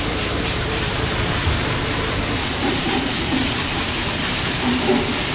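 Hose spray nozzle shooting a hard jet of water onto concrete floor and walls: a steady hissing spray with splashing.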